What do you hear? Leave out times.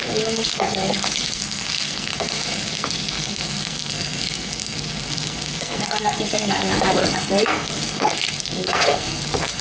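Shrimp and onion sizzling in oil in a frying pan, with a metal slotted spatula stirring and scraping the pan.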